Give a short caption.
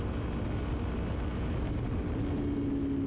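Aprilia sport motorcycle riding at speed on a wet road: the engine runs with its pitch drifting up and down, under a steady, loud rush of wind over the microphone.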